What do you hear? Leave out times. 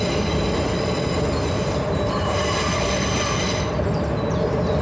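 Electric multiple unit running slowly into the station on a curve.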